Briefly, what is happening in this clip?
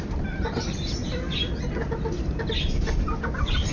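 Ayam Cemani chickens clucking in short, scattered calls.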